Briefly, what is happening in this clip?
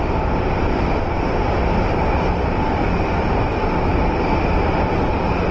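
Osaka Metro 400 series electric train running steadily at speed, heard from inside the passenger car: an even rumble of wheels on rail with a faint steady hum.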